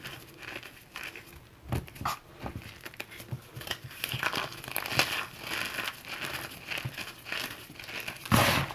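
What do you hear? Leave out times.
Dried gym chalk and cornstarch chunks crushed and crumbled by hand in a bowl: crisp, irregular crunching and crackling, with louder stretches of rubbing and crumbling.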